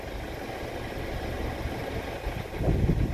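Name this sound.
car engine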